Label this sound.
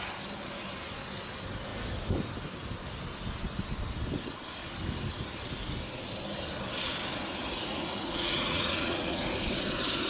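turboprop aircraft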